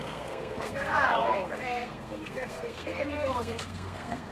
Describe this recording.
Area adibita a mercato giornaliero dopo il terremoto del 2009. In precedenza era un’area militare adibita ad esercitazioni per automezzi militari.